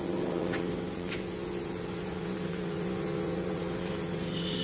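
Steady machine hum made of several even tones, with a couple of faint taps about a second in.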